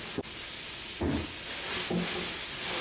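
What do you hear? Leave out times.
Steady background hiss with a few soft thumps and bumps, a baby moving about on a mattress and bedding.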